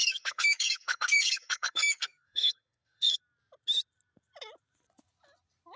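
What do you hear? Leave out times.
Grey francolin calling.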